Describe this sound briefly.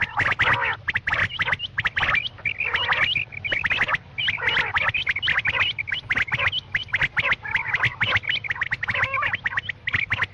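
Quail calling in rapid, repeated short notes, in near-continuous runs with brief pauses. It is a female quail's call of the kind played as a lure in quail hunting.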